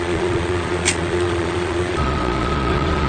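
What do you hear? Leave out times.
A steady hum with a few sharp clicks of a dog nail clipper cutting.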